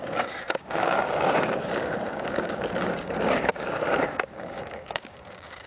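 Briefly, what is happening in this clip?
Kick scooter's small hard wheels rolling over street asphalt, a steady gritty rumble that briefly drops out a couple of times, with several sharp clacks as the scooter hits the ground during tricks.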